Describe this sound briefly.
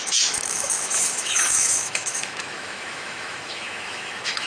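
A baby's soft-toy wrist rattle and plush toys rattling in a few short shakes as the baby waves its arms.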